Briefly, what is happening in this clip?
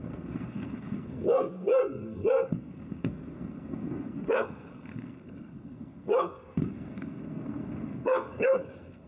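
A dog barking over and over, in single barks and quick pairs and triples, with a few sharp cracks of fireworks going off between the barks.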